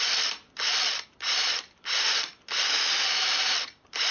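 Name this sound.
cordless drill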